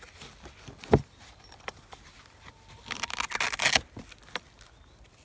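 A fabric-covered Jackery SolarSaga 60 folding solar panel being handled on its cardboard box. There is a sharp thump about half a second in, then about a second of loud scraping rustle around two and a half seconds in, with small clicks and taps between.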